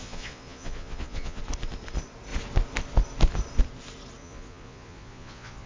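A cluster of knocks, taps and low thumps with rustling of bedding, close to the microphone, loudest about three and a half seconds in, with a few faint high squeaks.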